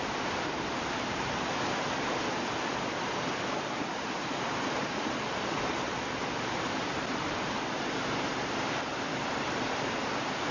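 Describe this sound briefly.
Fast, turbulent river water rushing steadily, breaking and churning around a half-submerged pickup truck.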